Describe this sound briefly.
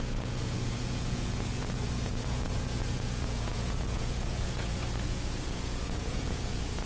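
Steady low drone with hiss, consistent with a trolling charter boat's engine running under wind and tape noise, with scattered faint light clicks.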